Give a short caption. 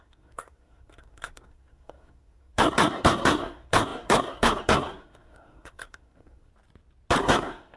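A shot timer's short start beep.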